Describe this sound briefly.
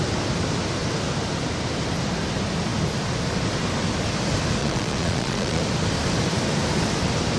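Sea surf breaking over and washing among rocks on a rocky shore, a continuous rushing with gentle rises and falls as the waves come in.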